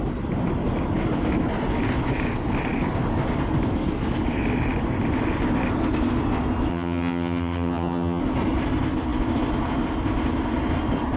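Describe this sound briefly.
Loaded heavy truck driving, heard from inside the cab.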